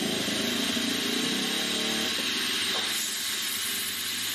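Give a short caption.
A handheld electric rotary tool with a carving bit grinding into wood. Its high motor whine wavers as the bit bites, and it alternates with stretches of rough grinding noise.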